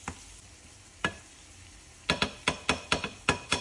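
A wooden spatula knocks against a nonstick frying pan of sautéing onions, peppers and tomato: two single knocks, then a quick run of about eight ringing taps in the second half, over a steady sizzle.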